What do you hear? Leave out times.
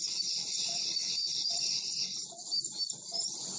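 Ultrasonic dental scaler working on a dog's teeth to strip tartar: a steady high hiss from its water spray, flickering as the vibrating tip meets the teeth.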